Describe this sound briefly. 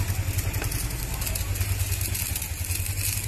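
Hand-held sparkler fizzing and crackling, over a steady low hum.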